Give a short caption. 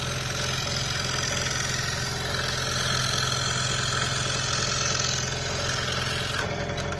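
Scroll saw running at a reduced speed setting of about 6, its reciprocating blade cutting through two stacked quarter-inch MDF boards: a steady motor hum under a dense rasping hiss.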